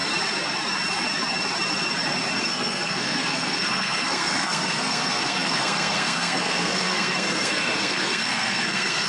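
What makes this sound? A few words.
ambient noise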